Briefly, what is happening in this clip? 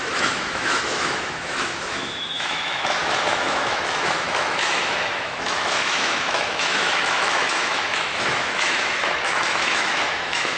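Hockey skate blades scraping and carving on rink ice, with the stick blade knocking and tapping against the puck during stickhandling.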